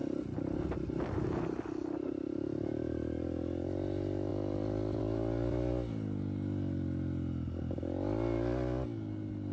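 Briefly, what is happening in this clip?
Dirt bike engine running under load.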